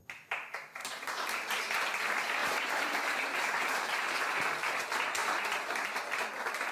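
Audience applauding. The clapping builds over the first second and then holds steady.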